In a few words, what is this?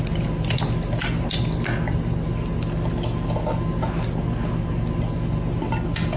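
food can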